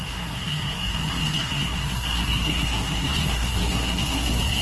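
A car engine running steadily at idle with a low, even rumble, growing slightly louder over the few seconds.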